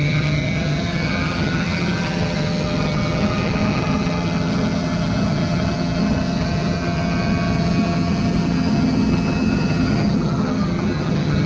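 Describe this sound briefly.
Onboard sound of a racing kart's single-cylinder two-stroke engine on a lap. The revs climb out of a corner and hold high along the straights, reaching about 12,800 rpm.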